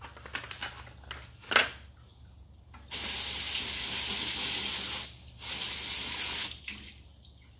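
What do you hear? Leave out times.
Hose spray nozzle jetting water onto a black foam filter pad from an aquarium canister filter.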